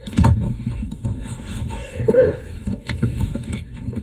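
Plastic action figures handled close to the microphone: a sharp knock about half a second in, then light clicks and rubbing as the figures' limbs are moved and posed.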